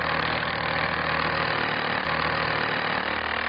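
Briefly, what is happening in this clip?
Power drill running steadily while driving a helical stainless-steel wall tie into a cavity wall.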